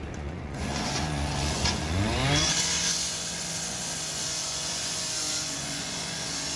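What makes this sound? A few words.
rotary saw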